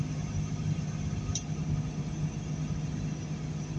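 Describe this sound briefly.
Steady engine drone and road rumble heard inside the cab of a loaded semi truck cruising at about 47 mph on a snowy highway, with a constant low hum.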